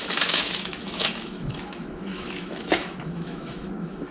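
Plastic snack wrapper of a Rice Krispies treat crinkling as it is pulled open, busiest in the first second and a half, with a single sharp click about three seconds in.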